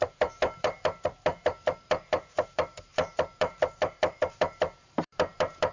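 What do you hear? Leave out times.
Cleaver mincing garlic on a thick round wooden chopping block.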